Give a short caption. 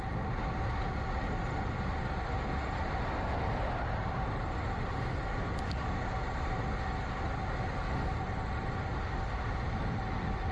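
Steady wind and road noise of a ride in motion, loud on the microphone, with a constant whine of several steady tones over it.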